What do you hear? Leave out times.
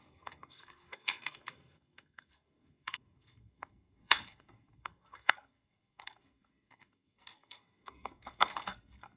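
Hard plastic toy car bodies being handled, turned over and set down on a table.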